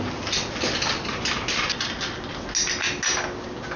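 Small metal parts clinking and clicking as they are handled: a string of irregular light knocks, with a sharper cluster near the end.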